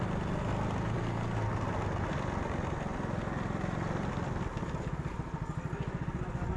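Yamaha Mio scooter's single-cylinder four-stroke engine running at low speed as it rolls in, then settling to an idle with an even putter for the last few seconds. There is a brief rise in level near the end.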